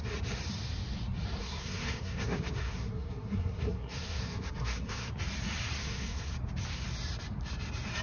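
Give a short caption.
Cloth rag rubbing along a wooden tool handle, wiping off the excess of a freshly applied pine tar and linseed oil finish. A steady rubbing with a few small knocks.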